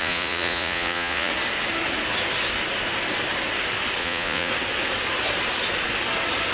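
Steady rush of water from a small cascade pouring into a rock pool.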